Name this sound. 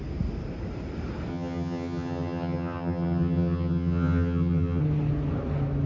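aircraft engine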